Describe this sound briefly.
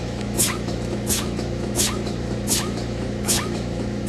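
Datascope CS300 intra-aortic balloon pump running.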